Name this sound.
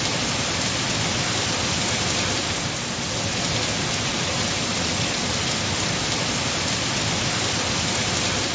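rain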